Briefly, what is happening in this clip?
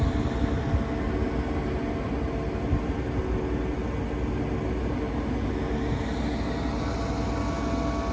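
MAN 35.480 concrete mixer truck's six-cylinder diesel engine running steadily at standstill: a low drone with several steady whining tones over it.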